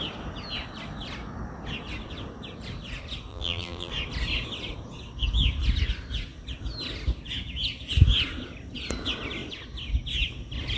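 A flock of purple martins calling on the wing: a steady stream of short, overlapping chirps, with a few brief falling notes. A few low rumbles come in around the middle.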